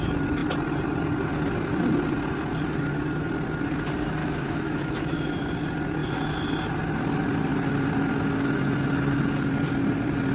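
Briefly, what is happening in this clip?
A steady machine hum with a few steady tones that runs without a break, from a running motor or fan.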